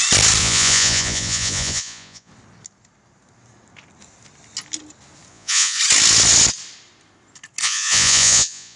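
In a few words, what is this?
impact wrench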